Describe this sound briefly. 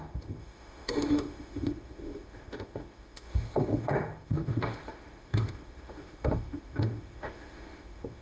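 Irregular clicks, taps and knocks of a length of stiff wire being worked with needle-nose pliers and laid on a wooden workbench. A few of the knocks are much sharper than the rest.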